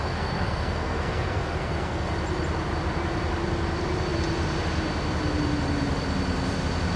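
Diesel locomotive engine idling while the train stands still, a steady low rumble. Over the last few seconds a fainter tone slowly drops in pitch.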